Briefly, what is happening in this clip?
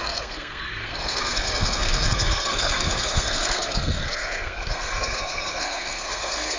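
1/16 scale Heng Long M41 Walker Bulldog RC tank driving over grass and dirt.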